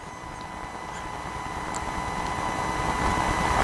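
Steady hiss and electrical hum with a thin high tone, gradually growing louder.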